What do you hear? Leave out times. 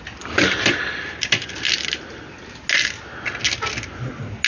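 Small self-tapping screws clinking in a box of screws as it is handled: a scatter of sharp metallic clicks.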